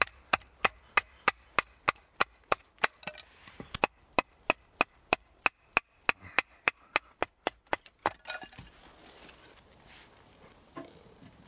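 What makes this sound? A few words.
wood splitting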